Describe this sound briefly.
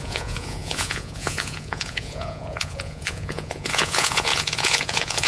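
Foil and paper packaging crinkling, rustling and tearing as coffee bags are opened and handled, in irregular bursts.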